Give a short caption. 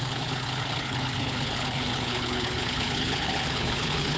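John Deere 5038 D tractor's three-cylinder diesel engine running steadily while working its front loader, the engine note swelling and easing a few times.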